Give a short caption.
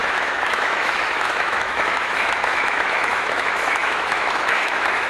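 Audience applauding steadily in a reverberant hall.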